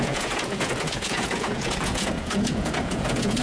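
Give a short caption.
Hail and torrential rain hitting a vehicle's roof and windows, heard from inside the cabin as a dense, continuous stream of hard clicks and knocks over the hiss of the downpour. The hailstones are around quarter size and larger.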